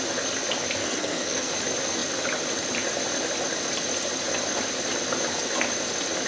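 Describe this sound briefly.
Hot oil sizzling and bubbling steadily as potato pinwheel samosas deep-fry in a pan, with a few light clicks of the utensil as they are turned over.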